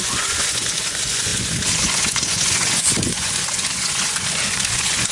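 Steady hiss of steam off fire-heated rocks against meat and wet cow hide, with an irregular low rumble underneath.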